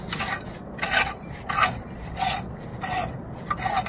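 Clear tubular high-pressure sodium lamp being twisted by hand in its screw socket, the metal base grinding against the socket threads in about six short rasps, one every two-thirds of a second or so.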